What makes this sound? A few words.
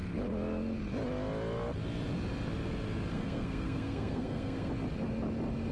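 motorcycle engine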